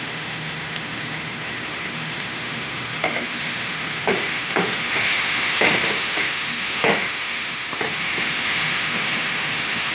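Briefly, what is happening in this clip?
Shrimp and sliced onions sizzling in a nonstick pan, stirred with a wooden spoon.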